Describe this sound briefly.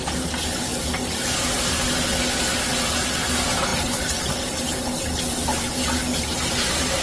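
Kitchen tap running steadily into a stainless steel sink, the stream splashing over fish and hands as they are rinsed.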